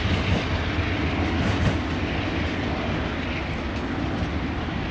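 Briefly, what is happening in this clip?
Amtrak Superliner bilevel passenger cars rolling past, their steel wheels clacking over the rail joints.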